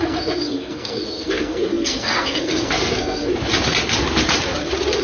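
A flock of caged domestic pigeons cooing continuously, many birds' wavering coos overlapping. A few scattered knocks and rustles come through near the middle.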